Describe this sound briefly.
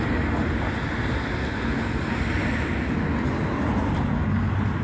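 Steady low rumble of wind on the microphone, with a faint low hum beneath it.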